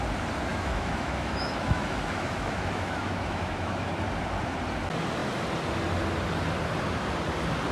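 River water rushing steadily over rocks and small whitewater rapids, with one short sharp knock about one and a half seconds in.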